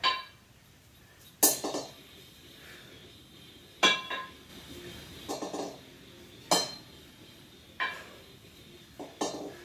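Two 8 kg kettlebells clinking and knocking against each other during repeated double half snatches. There is a sharp metallic clank every second or so, some coming in quick pairs.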